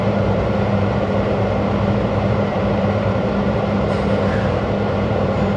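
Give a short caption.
Steady mechanical hum with a hiss, holding several even tones and never changing, with a few faint clicks.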